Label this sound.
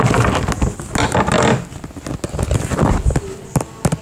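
handling noise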